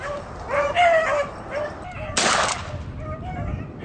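Rabbit hounds baying as they run a rabbit, with a single .410 shotgun shot about two and a half seconds in, the loudest sound here.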